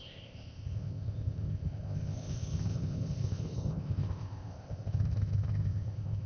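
A motor vehicle's engine running with a low, evenly pulsing rumble that grows louder through the middle and peaks twice. A short falling whistled call sounds just after the start.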